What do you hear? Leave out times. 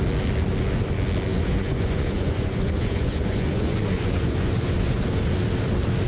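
Suzuki motorcycle at high speed, wind blasting the microphone over a steady engine drone.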